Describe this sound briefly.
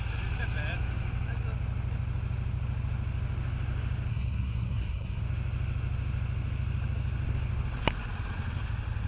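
Motorcycle engine running at low revs with an even low pulse.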